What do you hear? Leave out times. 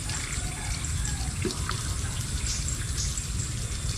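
Water trickling and dripping in a small ditch, with faint scattered ticks over a steady low rumble.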